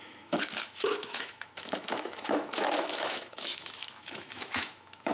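Plastic packaging crinkling in irregular bursts as stamp sets, foil pouches and a plastic mailer bag are handled and pulled out of a box.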